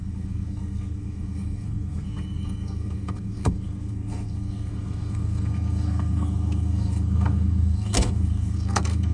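1950 Chevrolet's 235 straight-six idling steadily, louder in the second half, with a couple of sharp knocks over it.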